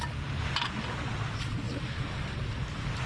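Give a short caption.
Wind buffeting the microphone.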